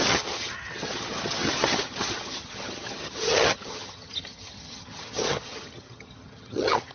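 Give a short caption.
Nylon shell of a Grüezi wool-and-down winter sleeping bag rustling and swishing as it is stuffed by hand into its stuff sack, in a series of short pushes.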